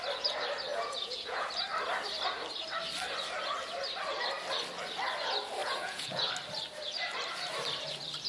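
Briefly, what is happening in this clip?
A continuous busy chorus of short animal calls, many overlapping chirps and yaps.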